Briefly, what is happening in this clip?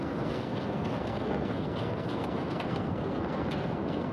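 Tümosan tractor's diesel engine running as it pulls a stone picker across a stony field.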